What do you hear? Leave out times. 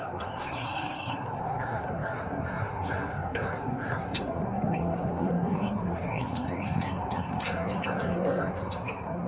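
Wild birds calling around a feeder.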